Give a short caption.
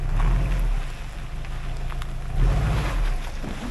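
Subaru Forester reversing slowly over a dirt track toward the microphone.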